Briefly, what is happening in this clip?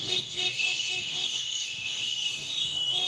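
Motorcycles riding together with horns sounding.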